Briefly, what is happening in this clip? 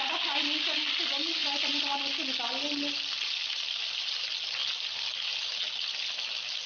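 Marinated fish pieces frying in hot oil in a frying pan, a steady high sizzle.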